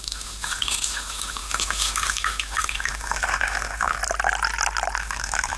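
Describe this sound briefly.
Soda poured into a glass over ice cubes, the liquid splashing and the carbonation fizzing with many small crackles.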